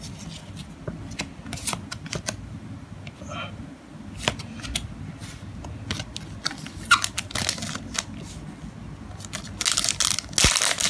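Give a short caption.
Trading cards being slid and flipped one over another in the hand, with soft scattered clicks and rustles.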